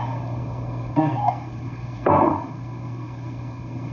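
Glassware clinking as a drink is poured from a glass carafe into a small glass jar: one sharp clink a little past two seconds in, after a softer knock about a second in, over a steady low hum.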